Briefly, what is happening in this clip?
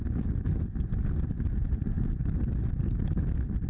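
Motorcycle riding at a steady highway speed: a heavy, steady wind rumble on the camera's microphone with the engine running underneath.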